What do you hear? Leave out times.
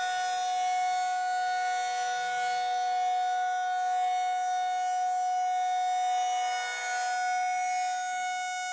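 Federal Signal 2001-SRN rotating outdoor warning siren sounding its steady high-pitched alert tone, which swells and fades as the horn turns. This is the alert cycle, run as a monthly test.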